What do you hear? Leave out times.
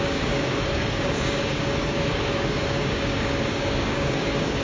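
Steady whirring hiss of a 1325 flatbed laser marking machine's fans running while it works on fabric, with a constant hum tone underneath.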